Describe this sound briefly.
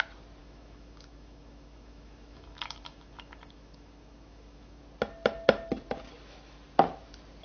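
Spatula stirring matcha paste and heavy cream in a glass bowl.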